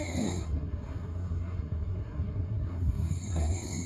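A sleeping man snoring steadily, with a low sound.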